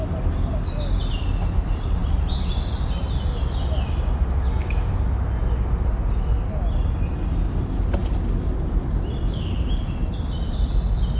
Gabriel Faurélaan, Vorst, Belgium - Green parakeets, blackcaps, springtime birds in Parc Duden
Région de Bruxelles-Capitale - Brussels Hoofdstedelijk Gewest, België / Belgique / Belgien